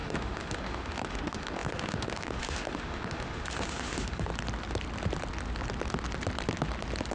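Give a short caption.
Heavy rain pouring steadily, dotted throughout with irregular sharp taps of drops striking close by.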